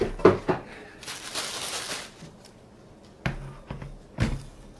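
Handling sounds of unpacking: a couple of knocks, about a second of rustling, then two knocks as the Fellow Stagg EKG gooseneck kettle is set down onto its heating base.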